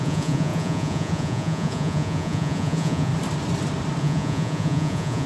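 Bombardier Innovia C801A rubber-tyred light-rail car running along its concrete guideway, heard inside the car: a steady low rumble with a faint steady whine above it.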